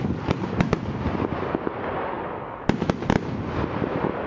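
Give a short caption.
The Hollywood 100-shot fireworks cake (multi-shot battery) firing shot after shot: sharp launch and burst bangs over continuous crackle and hiss from the falling stars.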